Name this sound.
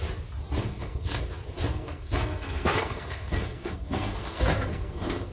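footsteps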